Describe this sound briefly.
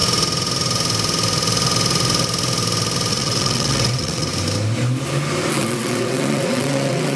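Chevy 350 small-block V8 crate engine with cast iron heads running on an engine dyno.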